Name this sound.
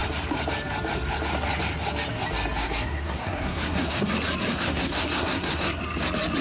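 grater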